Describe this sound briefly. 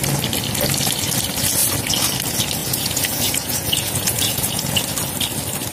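Several puppies eating wet rice from a plastic tub: a continuous stream of wet smacking, chewing and lapping.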